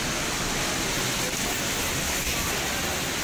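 Steady background noise of a busy indoor market arcade: an even wash of distant voices and bustle, with no single sound standing out.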